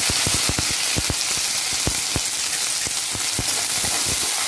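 Fresh curry leaves sizzling and spluttering in hot oil with garlic, mustard seeds and urad dal in a kadai: a loud, steady sizzle shot through with many sharp crackling pops, the tempering (tadka) for a South Indian potato fry.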